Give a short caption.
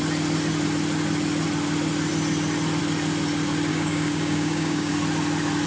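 A vehicle engine idles with a steady low hum.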